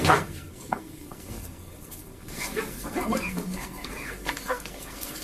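A small flock of Egyptian baladi (village) chickens clucking quietly in scattered short calls.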